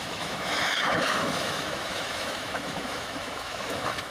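Water splashing and sloshing as an Asian elephant thrashes in a canal, with a louder burst of splashing about a second in, then steadier churning of the water.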